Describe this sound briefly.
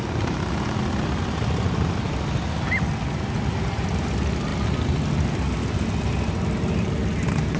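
A procession of motorcycles, many of them Harley-Davidson V-twin cruisers, rumbling steadily past one after another.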